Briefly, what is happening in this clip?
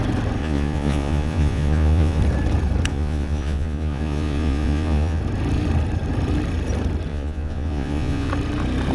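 Wind rushing over the microphone of a moving Italika V200 motorcycle, with the engine running underneath.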